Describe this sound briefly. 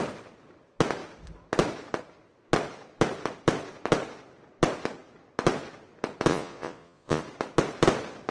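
J-Fireworks Storm firework battery firing shot after shot.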